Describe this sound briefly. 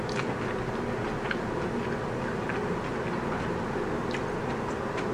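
A person chewing a mouthful of spaghetti squash with meat sauce, with faint, irregular small clicks of the mouth and food. A steady low room hum runs underneath.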